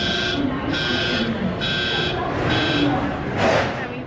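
Baggage carousel warning buzzer sounding in repeated short beeps, about one a second, as the belt starts and the luggage begins to arrive. Voices carry on underneath. The beeping stops about three seconds in, followed by a brief rushing noise.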